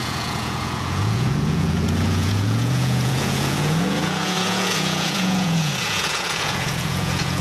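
Lifted Dodge Ram pickup's engine revving as the truck pushes through a deep mud hole, its pitch climbing from about a second in, peaking in the middle and dropping back near six seconds, over the churn and splash of tyres in mud.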